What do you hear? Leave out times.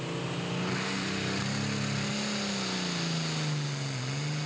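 International Harvester pulling tractor's turbocharged diesel engine at full throttle, hauling a weight-transfer sled down the track.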